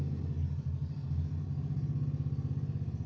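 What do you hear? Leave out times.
Low, steady rumble with a fast flutter from the stove as a wok of watery curry heats toward the boil.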